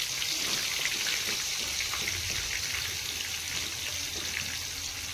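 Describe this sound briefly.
Sliced onions deep-frying in hot oil in a steel kadai, a steady sizzle.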